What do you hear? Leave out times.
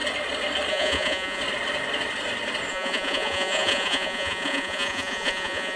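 Sound-fitted OO gauge Class 37 model locomotive playing its recorded English Electric V12 diesel engine sound through its small onboard speaker, running steadily as the locomotive moves slowly.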